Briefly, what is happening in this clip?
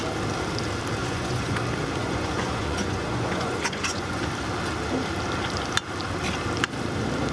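Sliced shallots and garlic sizzling in oil in a pot, stirred with a ladle that clicks and scrapes against the pot now and then.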